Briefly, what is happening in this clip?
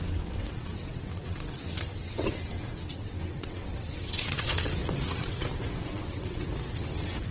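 Reformed gym chalk blocks crushed and crumbled in bare hands into powder: gritty, crackly crunching.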